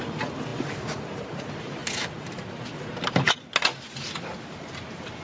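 Metal knocker rapped a few times against a wooden front door, then a louder clunk about three seconds in as the door is unlatched and opened, over a steady low background hum.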